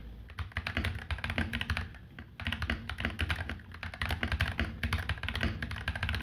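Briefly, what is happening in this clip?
Fast typing on a custom 68-key mechanical keyboard with KTT Kang White V3 linear switches on a steel plate in a plastic case, capped with thick PBT Cherry-profile keycaps: dense runs of keystroke clacks with short pauses between the bursts.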